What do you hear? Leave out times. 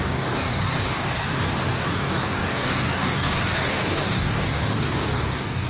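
Steady road traffic: a continuous stream of motorcycles and cars passing, their engines humming.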